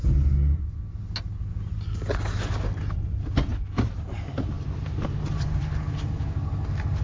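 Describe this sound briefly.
Steady low rumble of engine and road noise inside a vehicle's cab while driving.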